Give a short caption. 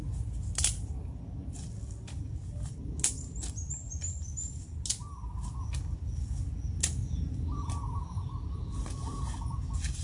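Dry sticks and twigs snapping and crackling now and then as they are picked up and broken by hand, over a steady low rumble, with small birds chirping a few times.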